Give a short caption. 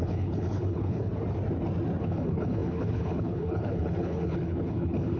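San Francisco cable car heard from on board as it runs along its track, a loud, steady rumble and rattle from the car and the cable line.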